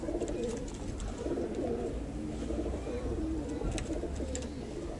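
Domestic pigeons cooing: low, wavering coos repeated with short breaks.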